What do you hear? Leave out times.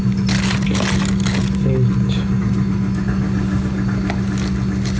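Dry leaves crinkling and rustling as they are handled.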